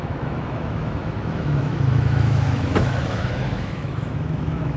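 Street traffic: a motor vehicle's engine rumble close by, growing louder from just under two seconds in and easing off about two seconds later, over a steady haze of road noise, with a single sharp click about three seconds in.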